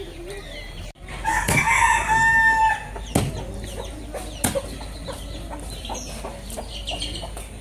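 A rooster crowing once, a call of about a second and a half beginning soon after the start. Three sharp knocks come through the crow and after it, the middle one the loudest.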